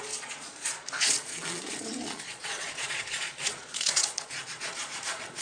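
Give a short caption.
Wooden pine board segments rubbing and scraping against each other and against a metal grill hood as they are worked into place to form a ring.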